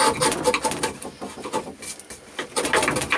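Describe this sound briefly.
Hand cutting tool paring the bottom of a notch joint in birch: about a dozen short scraping strokes with brief pauses between, shaving the joint clean.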